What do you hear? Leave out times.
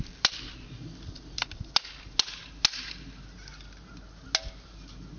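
Machete blade chopping into hardwood.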